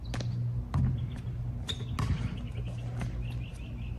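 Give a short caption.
A basketball bouncing on an outdoor concrete court: faint, scattered thuds and sharp knocks.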